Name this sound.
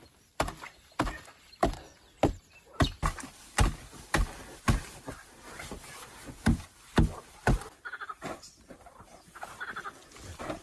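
digging tool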